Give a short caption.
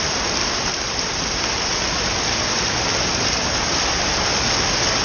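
Steady noise of rushing, falling water from indoor water-park attractions, an even wash of sound with no single splash standing out.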